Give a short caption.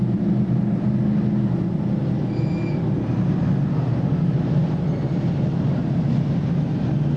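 Dirt modified race cars' V8 engines droning steadily as a pack circles the track, the pitch slowly rising and falling.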